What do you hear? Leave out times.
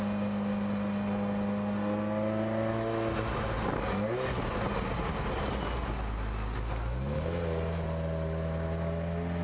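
Ferrari 308 GTSi's V8 through a Stage 2 Tubi exhaust, heard from the cabin on the move. The engine pulls up through the gears with a rising note, breaks off at each gear change.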